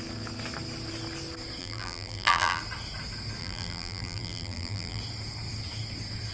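Steady high-pitched chirring of crickets, with a low hum beneath and one sharp clink about two and a half seconds in.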